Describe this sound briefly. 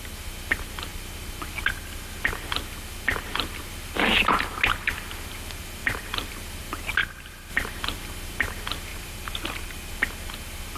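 A wolf lapping water from a pool.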